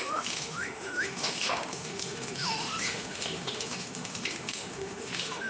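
Water running and splashing over a rose-ringed parakeet being bathed, with a few short squeaky chirps and whistles from the bird, some rising in pitch and some falling.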